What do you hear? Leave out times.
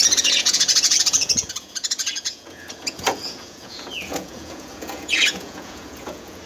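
Several budgerigars chirping and chattering.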